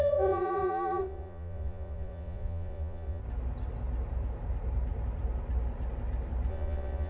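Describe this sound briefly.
Class 47 diesel locomotive 47449 running.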